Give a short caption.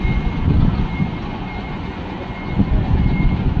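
A box truck's reversing alarm beeping steadily at one high pitch over the low rumble of its diesel engine as it backs up a steel ferry ramp.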